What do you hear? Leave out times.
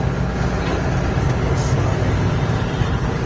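Steady engine and road rumble inside a moving car's cabin.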